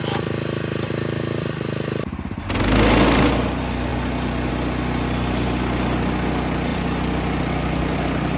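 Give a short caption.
Small gasoline engine on a Woodland Mills HM126 bandsaw mill running steadily.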